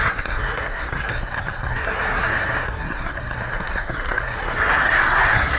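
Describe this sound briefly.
Wind rushing over the microphone of a camera mounted on a hang glider in flight.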